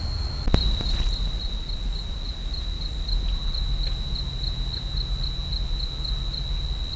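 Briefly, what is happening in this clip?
Night insect chorus: a steady high-pitched trill over the trail camera's low hiss.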